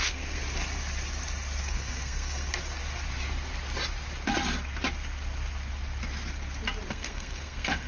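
Jalebis sizzling as they deep-fry in hot oil in a kadai, with a metal skewer clicking sharply against the pan now and then as they are turned.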